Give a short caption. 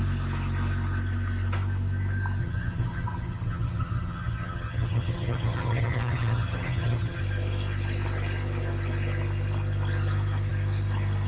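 Small tractor engine running steadily while the machine drives across the yard.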